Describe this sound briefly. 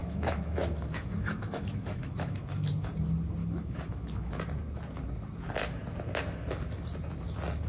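Close-miked eating sounds: a spoonful of thick, creamy food being chewed with many small wet mouth clicks and smacks, over a low rumble.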